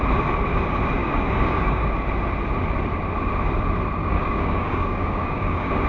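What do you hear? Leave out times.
Honda NC750X's parallel-twin engine running while riding, heard through a bike-mounted camera with wind and road noise.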